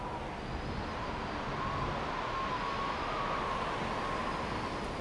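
Storm wind of about 40 to 55 knots blowing over a sailboat: a loud, steady rush with a high, wavering whistle riding on top of it.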